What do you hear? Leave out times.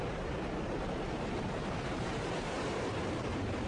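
Loud, steady rushing noise of an Agni-5 ballistic missile's solid-fuel rocket motor at launch, heaviest in the deep low end.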